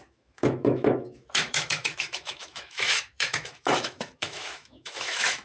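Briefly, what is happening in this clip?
Steel mason's trowel working wet concrete beside a wooden screed board: a run of quick taps and scrapes.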